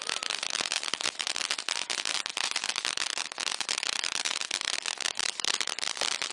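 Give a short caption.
Ground fountain firework spraying sparks, giving a dense, steady crackle of many small pops over a hiss.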